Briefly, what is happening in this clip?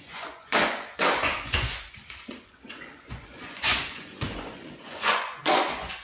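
Drywall knife scraping joint compound off a mud pan and across the wall.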